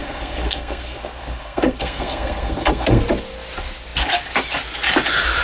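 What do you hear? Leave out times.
A series of knocks and thumps with rustling between them.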